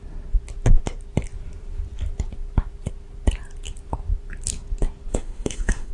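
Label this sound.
whispering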